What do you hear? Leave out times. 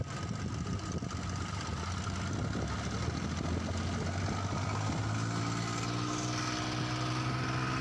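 Longtail boat engine running loud and close.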